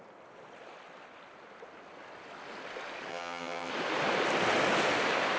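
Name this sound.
ocean waves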